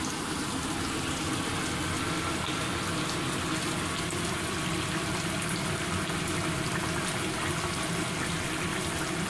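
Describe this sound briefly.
Chicken curry boiling hard in an open pan over a high gas flame: a steady bubbling with small pops.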